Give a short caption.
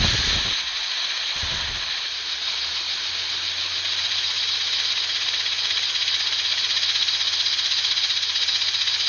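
Air-powered 4x4 double-action LEGO piston engine running on low pressure from a hand-held air nozzle: compressed air hissing.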